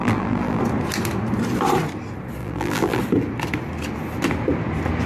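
Handling noise from unboxing a phone: scattered light clicks and rustles, with a few sharper knocks about two and three seconds in, as the phone, its coiled cable and the cardboard box and packaging are moved about.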